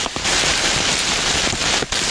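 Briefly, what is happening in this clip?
Heavy hail, stones about 2 cm across, falling with rain and pelting an asphalt road: a dense, steady hiss of impacts.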